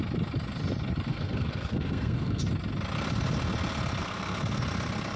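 Diesel engine of a heavily loaded Iveco truck running at low speed as the truck creeps forward, a steady low rumble.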